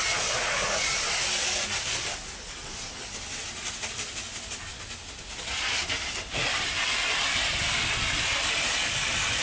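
High-pressure washer jet hissing and splashing as it blasts caked dried mud off a truck's wheel, chassis and fuel tank. About two seconds in, the spray goes quieter for about four seconds, then comes back full.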